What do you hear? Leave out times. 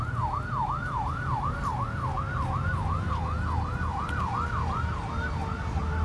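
Fire engine siren in yelp mode.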